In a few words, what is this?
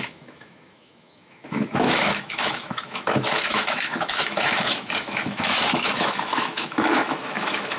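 packaging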